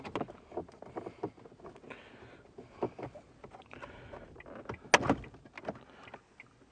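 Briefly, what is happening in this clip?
Small clicks, scrapes and rattles of plastic dashboard trim on a 2010 Ford Fiesta being worked loose by hand and with a plastic trim tool.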